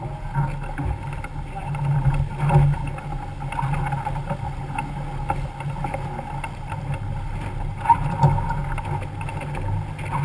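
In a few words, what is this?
sailboat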